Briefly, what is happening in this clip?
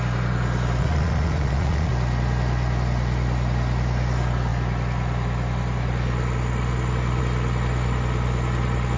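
Yellow skid-mounted industrial diesel engine starting up.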